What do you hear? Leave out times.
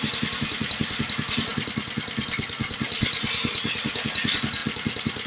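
Engine of a homemade scrap-built tractor running with a rapid, even firing pulse, its belt and pulley drive spinning.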